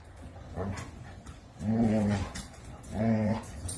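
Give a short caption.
Dogs growling in play-fighting, in about half a dozen short bursts.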